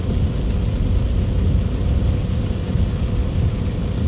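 Steady low rumble inside a moving car's cabin in heavy rain, with the hiss of tyres and rain on the wet road.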